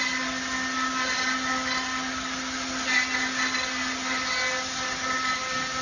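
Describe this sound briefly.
Four-head CNC mortise milling machine running, its spindle motors giving a steady hum.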